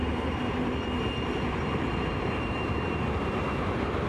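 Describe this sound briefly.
2TE116 twin-section diesel locomotive passing at speed with a freight train of tank cars.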